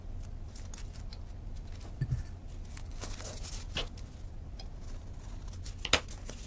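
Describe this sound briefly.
Soft handling noises of a cloth tape measure, pins and a ballpoint pen against a smooth foam disc: scattered light scrapes, rustles and small clicks.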